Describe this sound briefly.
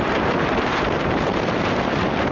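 Strong wind buffeting the microphone: a steady, loud rushing noise.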